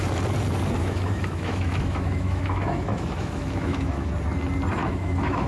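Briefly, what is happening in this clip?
Caterpillar hydraulic excavator's diesel engine running steadily under load while it digs.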